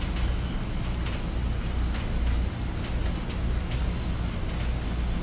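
Crickets chirring in a steady, unbroken high-pitched chorus, with faint irregular clicks of a cat chewing its food close by.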